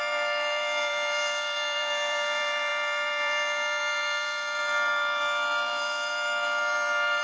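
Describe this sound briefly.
Federal Signal 3T22 three-tone outdoor warning siren sounding a steady Alert signal: a loud chord of several tones held at constant pitch.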